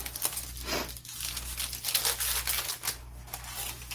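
Paper rustling and crinkling as paper frames and a glassine envelope are handled and tucked into a journal page, a string of short rustles.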